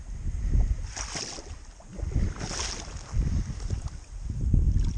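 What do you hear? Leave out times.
Water sloshing and splashing as a person wades through a shallow swamp pond.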